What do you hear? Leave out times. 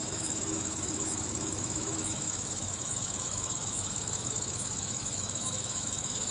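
Crickets chirping in a steady, unbroken high trill.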